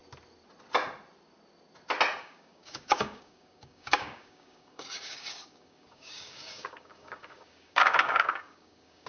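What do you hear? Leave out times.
A cleaver chopping purple sweet potato on a wooden cutting board.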